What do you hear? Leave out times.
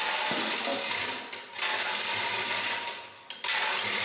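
Hand-pulled chain hoist lifting a heavy lathe motor drive assembly: the chain rattles through the hoist and the pawl clicks in a run of pulls with short pauses between them.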